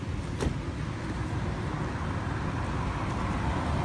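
A road vehicle approaching, its noise growing steadily louder, with a single light click about half a second in.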